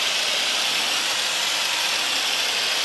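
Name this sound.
air blower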